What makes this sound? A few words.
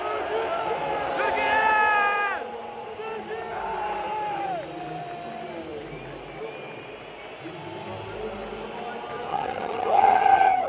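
crowd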